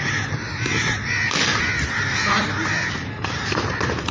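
Crows cawing repeatedly in the background. About one and a half seconds in there is a single sharp crack, a cricket bat striking the tape ball just after the delivery, and a few lighter knocks come near the end.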